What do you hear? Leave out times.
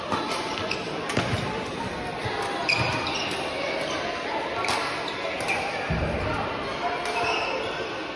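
Badminton rally.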